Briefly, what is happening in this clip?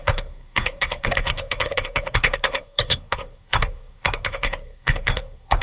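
Computer keyboard keys clicking as a phrase is typed.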